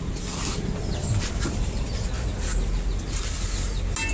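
Two light metallic clinks with a short ring, a fraction of a second apart, about three and a half seconds in, as aluminium cooking pots are touched. A faint steady high-pitched hum sits underneath.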